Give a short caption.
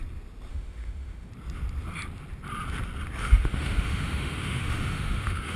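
Wind buffeting a GoPro's microphone during a run down a ski slope: a constant low rumble.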